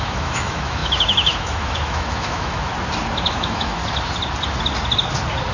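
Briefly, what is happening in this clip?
A small songbird giving short, fast high trills and chirps.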